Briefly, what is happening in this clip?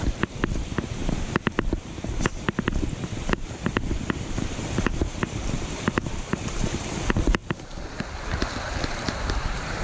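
Walking on a dirt trail with a chest-strap-mounted action camera: irregular clicks and knocks as the camera jolts with each step, over a steady low rumble of wind and rubbing on the microphone.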